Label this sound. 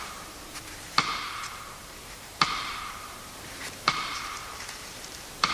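ticking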